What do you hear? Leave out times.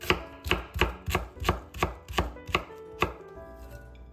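Chef's knife mincing onion on a wooden cutting board.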